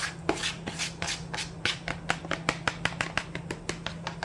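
A spatula scraping and knocking against the inside of a plastic bowl, scraping out pasta sauce in a quick, irregular run of clicks, about six a second.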